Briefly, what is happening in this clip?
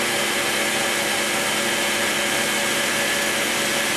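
Dremel rotary tool running at high speed and routing a slot in MDF, a steady whine with cutting noise.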